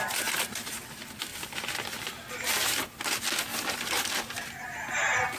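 Paper being unfolded: soft rustling and crinkling, with scattered small crackles.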